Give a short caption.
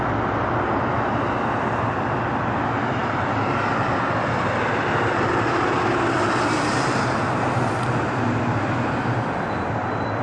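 Boeing 767 on final approach, its twin jet engines making a steady broad roar.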